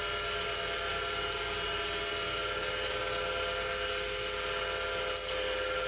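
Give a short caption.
Apple Widget 10 MB hard disk drive running: a steady whine of several tones over a low hum.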